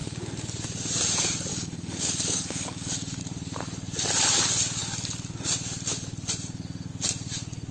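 Dry grass and brush rustling in several short spells as they are pushed aside, the loudest about four and a half seconds in, over a steady low hum.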